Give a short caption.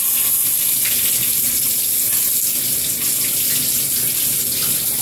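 Bathtub faucet running, water pouring from the spout and splashing into the tub.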